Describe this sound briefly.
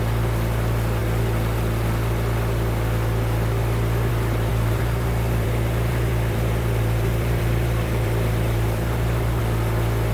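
Vintage boat's engine running steadily under way.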